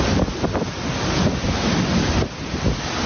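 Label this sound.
wind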